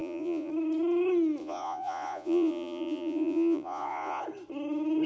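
Three long howling calls, each held steady for a second or two and ending in a falling glide.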